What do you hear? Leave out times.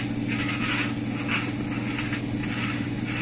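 Steam-locomotive chuffs from an ESU LokSound v4.0 sound decoder fitted to a Fleischmann N-scale BR 23, played through its small speaker.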